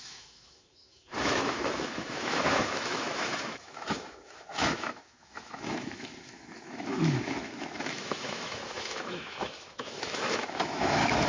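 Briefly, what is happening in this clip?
Dong leaves and their stalks rustling and crinkling as they are handled and bundled, in uneven bursts.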